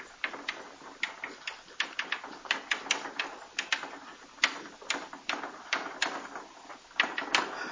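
Chalk tapping and scraping on a blackboard as a figure is drawn: a quiet, irregular run of short taps and clicks, several a second.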